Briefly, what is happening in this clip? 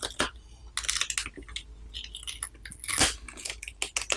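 Clear plastic film being peeled off a phone's midframe and crinkled between the fingers.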